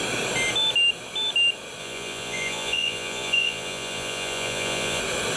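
Philips Respironics Trilogy 100 ventilator's alarm: two runs of short beeps stepping between several pitches, about two seconds apart, over a steady rush of air from the disconnected breathing circuit. The alarm signals low inspiratory pressure and circuit disconnect.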